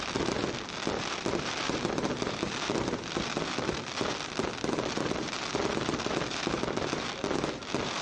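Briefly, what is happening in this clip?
Fireworks display.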